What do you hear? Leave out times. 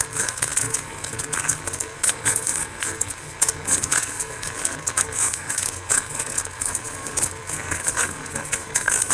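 Scissors cutting a plastic cup.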